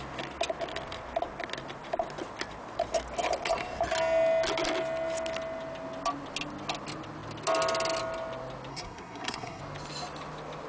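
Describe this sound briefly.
Antique French mantel clock's brass movement ticking, mixed with irregular clicks and knocks from handling the case and its brass back door. A few short ringing tones sound now and then.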